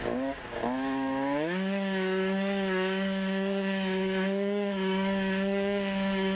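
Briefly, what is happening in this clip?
Motocross bike engine at racing speed, heard from on the bike: a steady, high engine note whose revs drop and climb again several times.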